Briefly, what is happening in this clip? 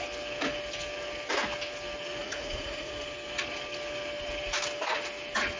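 Irregular metallic clicks and clinks, a dozen or so, as tools and small parts of a Bosch common-rail diesel injector are handled and set down on a steel workbench during disassembly, over a faint steady hum.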